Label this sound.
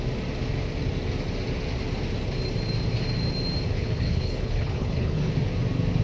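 vehicle engine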